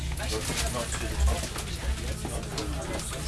Zug vor Bern, Schnellzug in die Alpenkantone
Intercity nach Bern und in die Berneroberländer-Städte, Weiterfahrt nach Spiez geplant